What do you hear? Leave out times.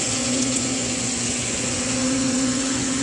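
Steady low hum of a motor running at one constant speed.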